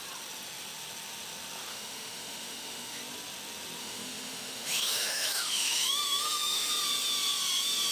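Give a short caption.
XK X300 quadcopter's motors and propellers whining steadily at low throttle.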